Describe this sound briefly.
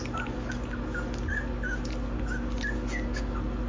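Three-week-old Pomsky puppies squeaking and whimpering: many short, high squeaks scattered throughout.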